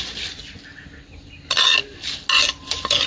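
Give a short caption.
Rice going into boiling water in a karahi.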